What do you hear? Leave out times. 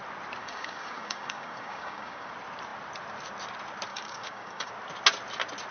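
Steady outdoor background hiss.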